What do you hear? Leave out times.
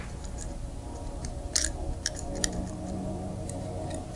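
Small, sparse metal clicks and ticks of a tiny hex key and button-head screws being worked into a diecast toy car by hand.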